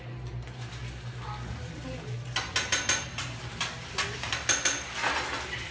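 Metal spatula clacking and scraping on a flat-top teppanyaki griddle as egg is chopped and scrambled, with frying sizzle. The rapid clacks start about halfway through and give way to sizzling near the end, over a steady low hum.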